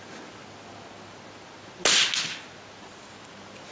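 A single .22 LR rifle shot about two seconds in: one sharp crack with a short fading tail.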